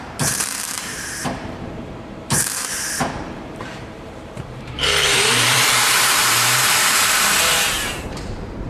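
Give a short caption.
MIG welder arcing as a steel patch panel is welded into a locomotive's cab nose: three short bursts of welding crackle.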